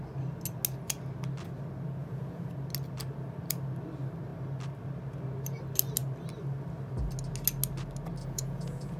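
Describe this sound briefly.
Small metal clicks and scrapes, irregular and scattered: the steel clamp collar around a nitro engine's piston sleeve is being handled and its clamp screw turned with an Allen key to pinch the sleeve tighter. A steady low hum runs underneath.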